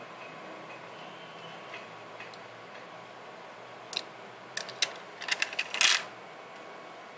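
Quick run of small sharp clicks and taps, bunched over about two seconds starting some three and a half seconds in, from hands handling small parts and tools on a work mat. A faint steady hiss runs underneath.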